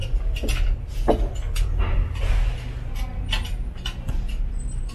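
Handling noise of a ceramic vase being taken from a store shelf: a string of light clicks, knocks and scrapes, the strongest knock with a brief ring about a second in, along with rustling of a jacket sleeve. A steady low hum runs underneath.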